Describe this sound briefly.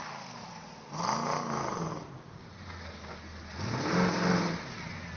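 Off-road Jeep's V8 engine revving up and down repeatedly as it climbs over rough ground, its pitch rising and falling in surges.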